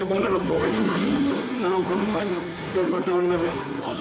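A motor vehicle's engine rising and falling in pitch twice, as it revs or passes, under people's voices.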